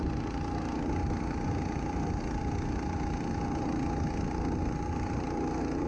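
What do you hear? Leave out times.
Husky mini snowmobile's four-stroke engine running steadily.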